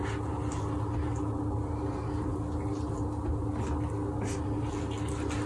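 Kitchen knife cutting raw chicken breast on a wooden chopping board: faint, irregular taps and scrapes of the blade through the meat against the board, over a steady low hum.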